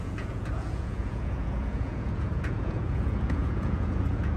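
An engine idling with a steady low hum, and water from a garden hose hissing and splashing onto concrete, with a few light knocks as the hose is handled.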